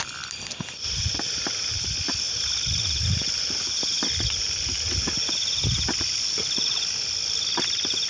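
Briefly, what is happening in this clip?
A night chorus of crickets and other insects: steady high-pitched trilling.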